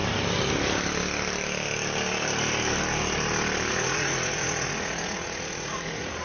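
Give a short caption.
Street traffic: a vehicle engine running steadily nearby.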